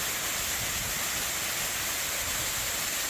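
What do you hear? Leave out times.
Waterfall cascading down a rock face onto boulders and a pool.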